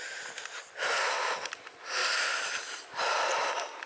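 A woman breathing hard through the microphone, three loud breaths about a second apart, winded from climbing a long hill on foot.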